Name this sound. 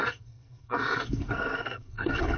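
barn owl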